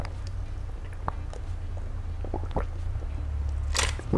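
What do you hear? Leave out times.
Close mouth sounds of eating and drinking from a bowl, with scattered sharp clicks and knocks as the bowl is handled, over a steady low hum.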